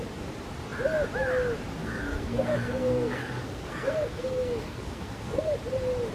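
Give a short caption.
A dove cooing.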